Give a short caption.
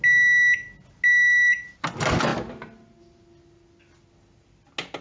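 Microwave oven running with a steady hum that winds down in pitch as the timer finishes.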